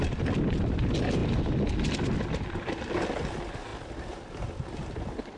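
Wind rumbling on the microphone of a GoPro carried on a moving mountain bike, with rapid clicks and rattles from the bike and tyres on a dirt trail. Loudest in the first half, easing off near the end.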